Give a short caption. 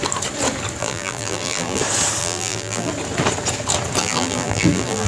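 Close-up eating sounds of people eating rice and fish with their hands: chewing and lip-smacking, heard as a run of small irregular clicks.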